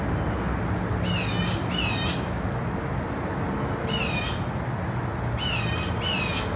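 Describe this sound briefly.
Blue jays giving harsh, squawking alarm calls.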